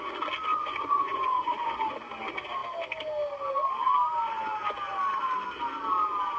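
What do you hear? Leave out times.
Police car sirens wailing.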